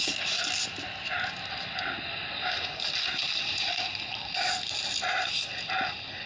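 An Alabai (Central Asian Shepherd dog) panting close to the microphone, a hissy run of uneven breaths, at times about three a second, mixed with rustling of fur against the phone.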